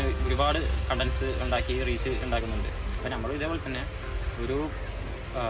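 A person talking, with a steady high-pitched tone and a low hum running underneath.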